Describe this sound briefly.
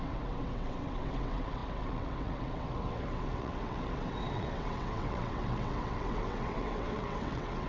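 Heavy goods lorry's diesel engine running as the truck drives slowly, heard from inside the cab, with a steady whine.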